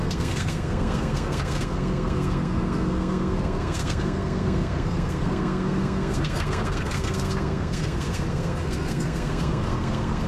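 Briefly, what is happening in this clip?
Opel Rallye Kadett's engine running hard under full load, its pitch climbing and dropping with gear changes, heard from inside the cabin. Loose gravel cracks and rattles against the underbody.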